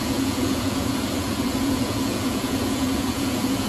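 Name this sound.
machine hum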